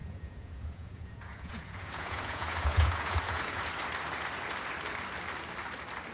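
Audience applauding, starting about one and a half seconds in and slowly tapering off near the end, with a single low thump just after it begins.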